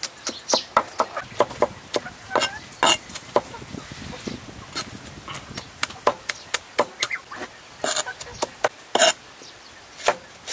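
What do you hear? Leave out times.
Garlic cloves chopped with a heavy cleaver on a wooden board.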